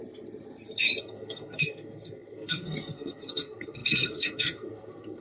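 Metal cake server scraping and clinking against a glass cake plate as a slice of moist bundt cake is cut and worked loose. It comes as several short scrapes and clinks, busiest about three and a half to four and a half seconds in.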